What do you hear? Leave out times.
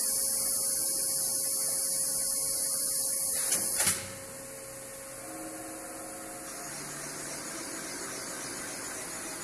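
Serdi valve-seat cutting machine.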